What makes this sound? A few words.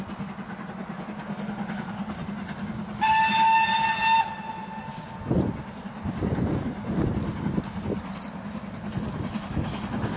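steam locomotive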